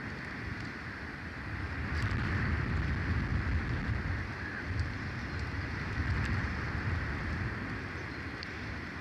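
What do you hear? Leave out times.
Wind blowing over an outdoor nest-cam microphone high in a pine tree.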